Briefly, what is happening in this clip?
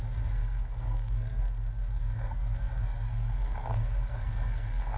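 Porsche 997 driving on a wet road, heard from inside the cabin as a steady low drone.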